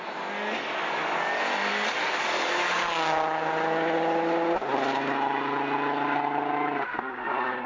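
Mitsubishi Lancer WRC05 rally car's turbocharged four-cylinder engine accelerating past close by. The pitch climbs, then breaks for gear changes about four and a half and six and a half seconds in, and the car eases away near the end.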